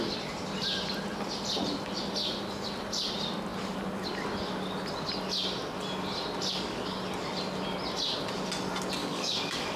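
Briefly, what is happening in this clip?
Small birds chirping.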